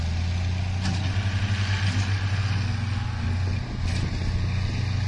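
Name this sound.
tractor engine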